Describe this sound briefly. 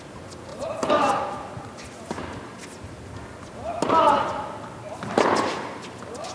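A long tennis rally on an indoor hard court.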